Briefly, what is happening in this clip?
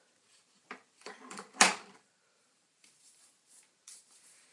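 Paintbrushes knocking and clicking against plastic paint cups on a wooden easel tray.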